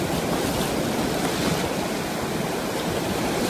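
Ocean surf washing steadily onto a sandy beach, an even rushing noise.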